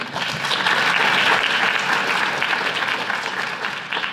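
An audience applauding. The clapping starts all at once, is fullest in the first couple of seconds and then slowly dies away.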